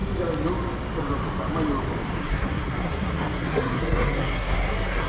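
Street ambience: steady road traffic with indistinct voices of people nearby. A vehicle engine grows louder in the second half.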